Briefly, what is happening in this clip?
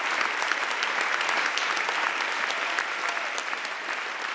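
Audience applauding.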